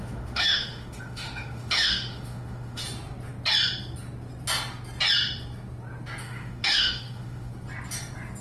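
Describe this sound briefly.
A parrot squawking over and over.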